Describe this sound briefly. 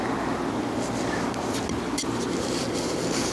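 Phone handling noise: rubbing and scraping against the microphone as the phone is moved.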